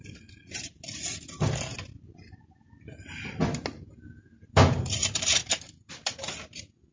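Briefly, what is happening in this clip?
Wood ash being scraped and scooped into a coconut-shell half: a series of short, irregular gritty scrapes and knocks.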